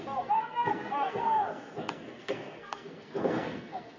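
Spectators yelling in high voices in a large hall, then three sharp smacks about half a second apart from the wrestling ring, followed by a heavier thud near the end.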